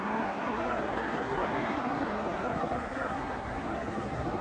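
Steady, even rushing of distant vehicle traffic, with no distinct engine note or rail clatter.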